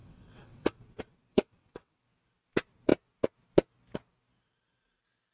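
Lamy Safari fountain pen tapped sharply over and over to flick black ink spatters onto the sketchbook page. There is one click at the very start, then nine quick taps in two runs of four and five, about three a second.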